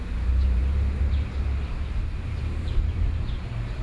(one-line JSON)
{"title": "Yuanshan Park, Yuanshan Township - in the Park", "date": "2014-07-22 11:55:00", "description": "in the Park, Quiet park, Birds singing\nSony PCM D50+ Soundman OKM II", "latitude": "24.75", "longitude": "121.72", "altitude": "22", "timezone": "Asia/Taipei"}